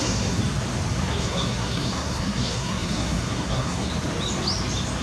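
Small birds chirping now and then, in short high notes, over a steady low background rumble.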